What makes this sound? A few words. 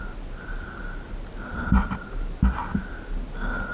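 breathing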